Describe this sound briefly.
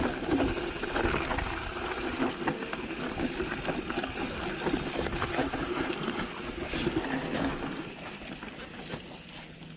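Mountain bike riding over a dirt forest trail: tyres on the ground and the bike rattling and clattering over bumps, with wind rumble on the microphone.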